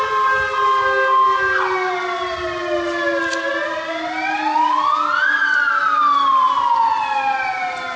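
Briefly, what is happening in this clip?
Fire engine sirens.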